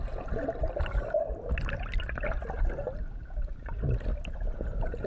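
Water gurgling and sloshing around an action camera held just under the surface, a muffled low rumble scattered with irregular bubbly clicks and pops.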